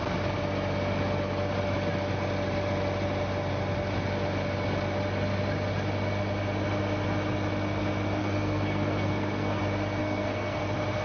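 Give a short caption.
Hunslet narrow-gauge diesel locomotive engine running steadily while hauling the train.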